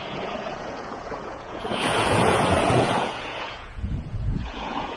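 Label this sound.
surf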